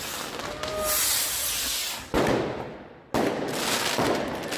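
Fireworks going off overhead: a crackling hiss about a second in, then three sharp bangs about a second apart, each trailing off.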